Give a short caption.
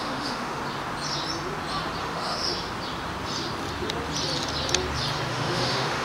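Small birds chirping again and again, short high chirps throughout, over a steady low background hum.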